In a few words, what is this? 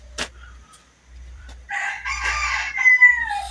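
rooster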